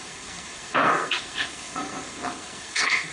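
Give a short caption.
Small plastic toy pieces clicking and knocking as they are handled on a wooden table.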